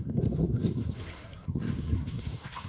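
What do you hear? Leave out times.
River water sloshing and splashing close to the microphone, coming in uneven surges with small splashy crackles.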